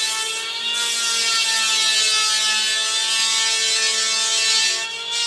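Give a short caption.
Electric hand planer whining steadily as it skins a polyurethane foam surfboard blank down to thickness, its pitch dipping slightly under load on each pass.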